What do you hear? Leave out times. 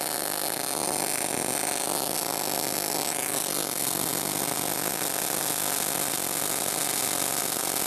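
MIG welding arc run along a plate by a motorized travel carriage with the torch at a drag angle: after a few faint clicks.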